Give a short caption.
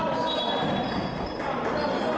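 Basketball game in a large sports hall: a basketball bouncing on the wooden court, players' voices calling out, and short high squeaks scattered throughout, all carrying the hall's echo.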